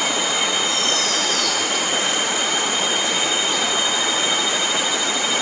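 Steady drone of forest insects: a continuous high whine over an even hiss, unchanging throughout. About half a second in, a faint short whistle falls in pitch.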